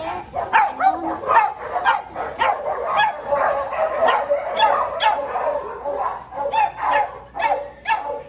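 Dogs in shelter kennels barking and yipping, the short calls overlapping almost without pause.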